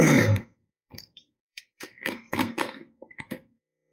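A short loud burst of breath-like, partly voiced noise at the start, then scattered clicks and crinkles of a plastic water bottle being picked up and handled.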